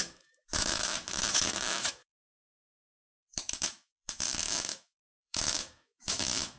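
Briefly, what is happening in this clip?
Electric welding arc crackling in six separate bursts.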